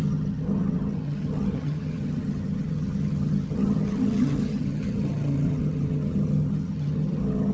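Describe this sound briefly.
Dodge Challenger R/T's HEMI V8 heard from inside the cabin while driving, its engine note rising and falling again and again with the throttle.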